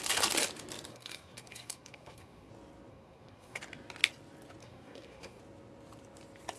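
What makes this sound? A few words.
card pack wrapper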